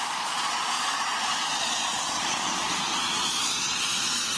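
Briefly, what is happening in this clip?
The two stacked Rolls-Royce Avon turbojets of an English Electric Lightning F.6 running as it taxis: a steady, loud jet whine over a dense rush of jet noise.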